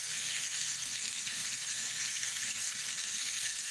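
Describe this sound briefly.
Marinated chicken leg quarter sizzling steadily in a frying pan, an even hiss with no breaks.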